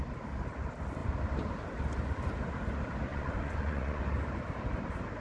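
Classic roller skis rolling over asphalt: a steady, rough rumble from the small wheels, with uneven low buffeting on the microphone.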